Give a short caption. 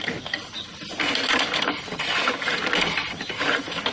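Sewer inspection camera's push cable being fed by hand down the cleanout, an irregular clatter of clicks and rattles as the cable and reel move.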